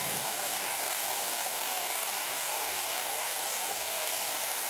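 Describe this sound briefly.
Steady rush of water from two small waterfalls pouring into a pond.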